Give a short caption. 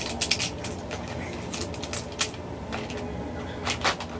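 Pens clicking and clacking against each other as they are handled in a clear plastic pencil case: scattered light clicks, a few louder ones.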